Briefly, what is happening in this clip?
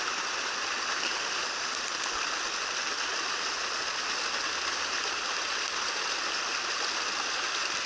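Steady rushing of water flowing along a small stream channel.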